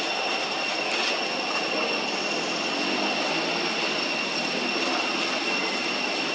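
Steady outdoor background noise with a constant high-pitched whine running through it, level and unchanging.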